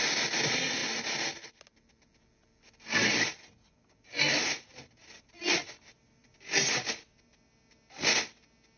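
Ghost-box radio sweep (an SBox-compatible radio) played through a small speaker: a loud, steady static hiss for about two seconds, then it cuts off abruptly. After that, the DAS-ANC noise gate lets through only short bursts of radio sound, about one every second or so, with near silence between them.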